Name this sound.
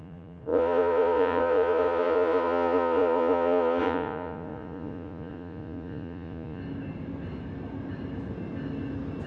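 passenger train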